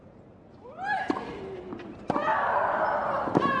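Tennis players grunting as they strike the ball: a short rising shriek with a sharp racquet hit about a second in, then a longer, louder shriek a little past halfway, with more ball strikes.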